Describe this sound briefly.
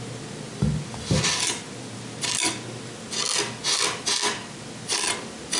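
A kitchen knife working on a bamboo cutting board: scraping along a split vanilla pod.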